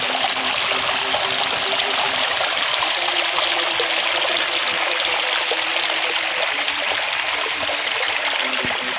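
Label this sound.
flowing water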